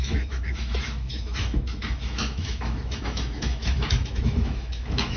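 A scratch-off lottery ticket being scratched with the tip of a pen-style scratcher: a run of short, quick scraping strokes.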